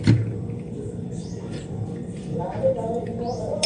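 Someone tasting freshly blended kiwi juice: a light clink just after the start, soft small mouth and handling sounds, and a brief murmured voice near the end that breaks into a laugh at the juice's sourness.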